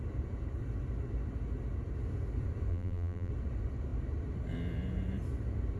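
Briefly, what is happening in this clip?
Steady low rumble in the cabin of a stopped car with its engine idling.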